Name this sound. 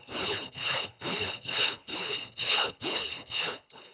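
hand saw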